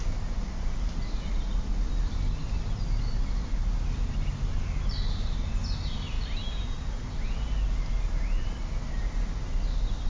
04:45 Berlin, Königsheide, Teich - pond ambience
Deutschland